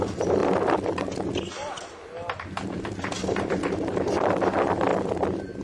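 Tennis doubles rally on a hard court: racket strikes, ball bounces and players' footsteps as repeated sharp knocks, over people talking and a steady low hum.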